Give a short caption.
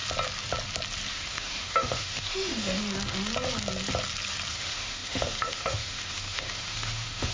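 Sliced onion and ginger sizzling in oil in an amber glass pot, stirred with a wooden spoon that scrapes and now and then knocks sharply against the pot. Through the steady sizzle come scattered clicks and a few louder knocks.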